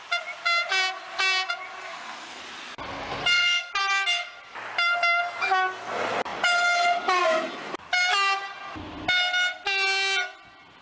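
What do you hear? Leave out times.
French SNCF train horns sounding many times in quick succession, short toots and longer held blasts, clip after clip from different trains with abrupt changes between them.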